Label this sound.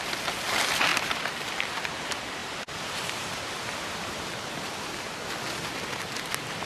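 leaf rustling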